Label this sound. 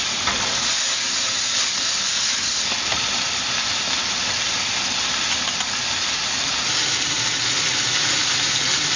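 frying food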